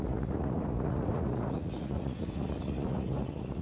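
Freight train boxcars rolling past, a loud, steady rumble of steel wheels on the rails, with wind buffeting the microphone.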